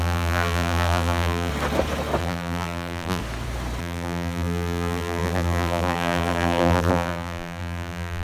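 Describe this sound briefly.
Jeep Wrangler Rubicon engine running at low speed under load as it crawls up a rock ledge, with a few sharp knocks from the tyres and chassis on the rock.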